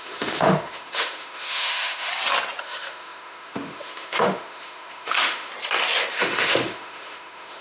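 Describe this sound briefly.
A cardboard microphone box being handled and opened on a desk: an irregular series of knocks and taps, with cardboard rubbing and scraping as the lid and inner flaps are opened and the microphone is lifted out.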